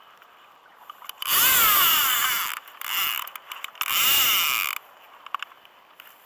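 Fishing reel whirring in three bursts, two longer and one short, its pitch sweeping up and down, as a fish is brought in to the kayak.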